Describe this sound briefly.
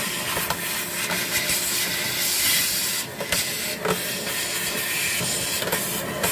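Vacuum cleaner running with its bare hose sucking dirt out of another vacuum cleaner's dust compartment: a steady motor hum under a loud rushing hiss, with scattered clicks and rattles of debris going up the hose.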